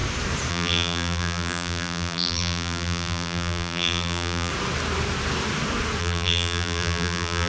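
Honeybees buzzing faintly around their hive in a low, steady hum, with four short bird chirps spaced a second or two apart.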